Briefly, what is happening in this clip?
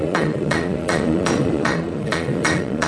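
Hand hammer striking a red-hot Damascus billet of 15N20 and 1084 steel on an anvil, forge-welding the borax-fluxed layers together.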